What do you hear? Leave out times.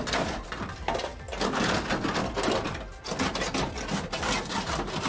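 Rust-rotted sheet metal of a 1967 VW Bus front end scraping, rattling and crunching in waves as it is wrenched loose by hand.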